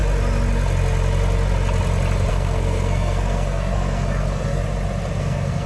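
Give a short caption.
Heavy diesel engine of earthmoving machinery running steadily at low, even revs.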